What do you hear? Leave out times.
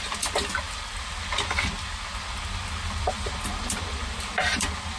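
Irregular clicks and knocks of a utensil scraping chopped potatoes and carrots off a wooden cutting board, the chunks dropping into a pot, over a low steady hum.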